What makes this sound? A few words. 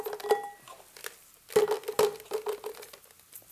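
bowl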